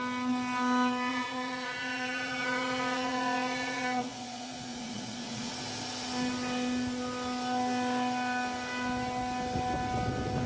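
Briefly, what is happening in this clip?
CNC router spindle whining at a steady pitch as its bit carves a relief pattern into a wooden panel.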